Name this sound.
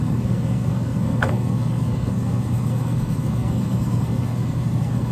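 electric motor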